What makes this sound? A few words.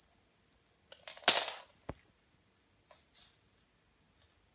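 cat toy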